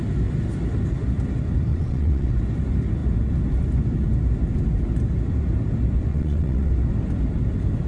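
Airplane cabin noise: the steady, loud low rumble of the aircraft in flight.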